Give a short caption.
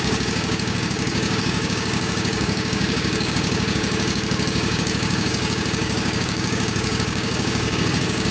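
A few clicks.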